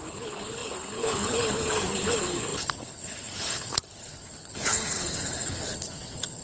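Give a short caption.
A small flying insect buzzing close by.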